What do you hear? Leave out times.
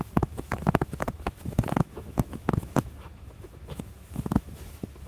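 Two ferrets wrestling on soft fabric: irregular soft knocks, scrabbling and rustling, coming in flurries with short lulls between.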